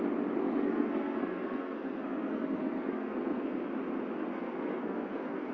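Steady rush of wind and road noise on an action camera's microphone while riding a Yamaha Mio Soul automatic scooter, with a faint engine hum under it that fades within the first couple of seconds.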